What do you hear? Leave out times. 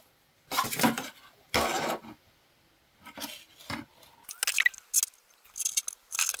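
Hands handling a metal link watch bracelet and its small spring-bar pins while fitting it to a smartwatch case: scattered light clicks, clinks and scrapes.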